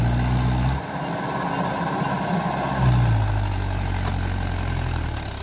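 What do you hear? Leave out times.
Mahindra tractor's diesel engine working hard under load, pulling a loaded trailer up a dirt slope. The revs rise and fall several times.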